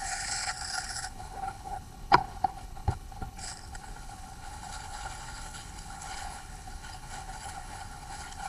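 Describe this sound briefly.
Fire hose stream spraying water onto a burning car: a steady hiss and hum, broken by a few sharp pops.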